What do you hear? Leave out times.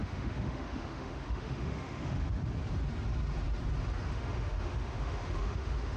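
Strong storm wind gusting across the microphone: a steady rushing noise with a heavy, uneven low buffeting rumble.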